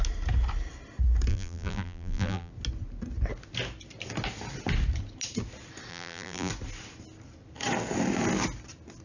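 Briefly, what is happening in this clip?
Packing tape on a cardboard shipping case being slit with a blade and torn away, with cardboard scraping and rustling. Irregular knocks and thumps as the shrink-wrapped boxes inside are handled and set down on a table.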